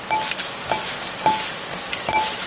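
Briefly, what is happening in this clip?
Fingers rubbing and squeezing crumble mixture of flour and oil in a glass bowl: a soft gritty rustle, with several sharp clinks as the fingers knock the glass, each leaving a short ring.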